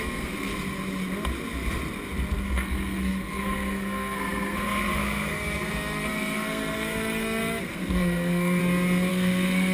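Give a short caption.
Race car engine running under load, heard from inside the stripped cabin; its pitch climbs slowly for a long stretch, dips briefly.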